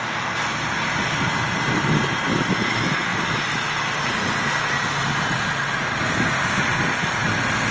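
Diesel engine of a cab-over semi-truck running steadily at low revs as the rig rolls slowly across grass.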